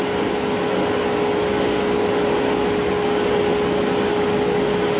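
Woodshop machine motor running steadily at constant speed: a steady mid-pitched whine over an even noise, with no change in load.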